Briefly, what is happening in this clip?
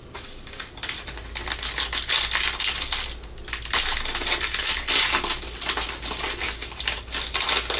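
A trading-card pack's wrapper being torn open and crinkled by hand: a few faint handling clicks.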